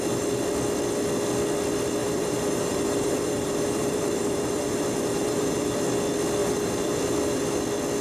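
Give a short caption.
1982 Carrier Siesta 5,000 BTU window air conditioner running, its Tecumseh reciprocating compressor and fan making a steady hum over a rush of air. The unit is loaded by a heater blowing hot air into its evaporator.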